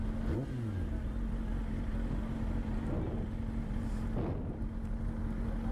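Road traffic at a signal: engines idling with a steady hum and low rumble, and other vehicles passing by.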